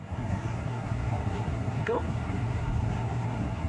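Steady low outdoor rumble with a faint steady hum above it. A voice calls "Go!" once, about two seconds in.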